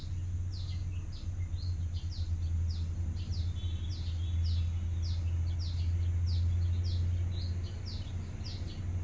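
Low steady hum of the idling Scania P410 truck, with a small bird chirping over it, two or three short falling chirps a second. Near the end a loud burst of compressed-air hiss starts as the air-brake solenoid valve under test (V81, traction control) fires and vents air from the brake chambers.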